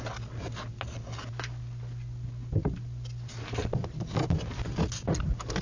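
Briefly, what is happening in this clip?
A bamboo-sheathed katana being handled on a wooden workbench: scrapes and sharp clicks as the blade slides in and out of its bamboo scabbard, with a few wooden knocks.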